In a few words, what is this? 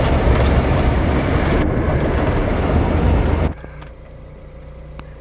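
vehicle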